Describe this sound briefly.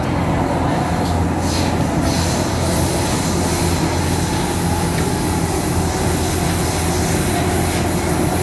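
Delhi Metro Blue Line train heard from inside the carriage while running at speed: a steady rumble of wheels on the rails and running gear.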